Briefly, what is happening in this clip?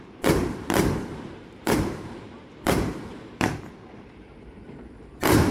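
Fireworks going off.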